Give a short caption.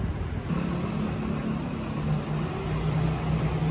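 Street traffic.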